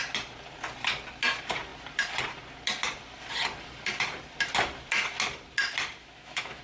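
Potato masher working boiled potatoes in a saucepan, its head clacking against the bottom and sides of the pot in quick, uneven strokes, about two to three a second.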